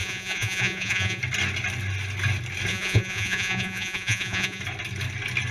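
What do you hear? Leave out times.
Four-by-four engine running at low speed with a steady low drone, under constant rattling and knocking from the vehicle as it drives slowly over a rough dirt track.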